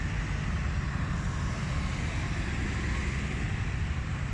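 Diesel engines of modern farm tractors running as they drive past one after another in a procession: a steady, loud, low engine sound.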